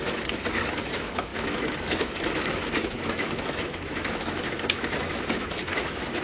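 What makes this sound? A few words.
mahjong table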